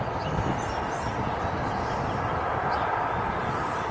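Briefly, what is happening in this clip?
Outdoor dawn ambience: a steady low rushing noise with faint, scattered bird chirps throughout.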